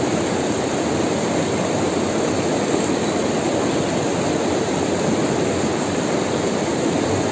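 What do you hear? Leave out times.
Small rocky mountain stream rushing steadily over stones.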